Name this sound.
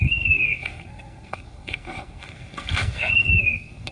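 bird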